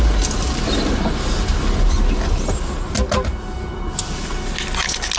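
Car engine running low while the car drives over a rough dirt track, with sharp clicks and knocks about two and a half seconds in and a cluster more near the end.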